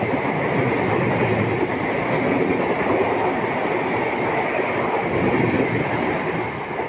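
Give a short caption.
Express train's LHB coaches passing at speed close by through a station without stopping: a steady loud rush of wheels on rail with a clatter over the rail joints and a continuous high hum.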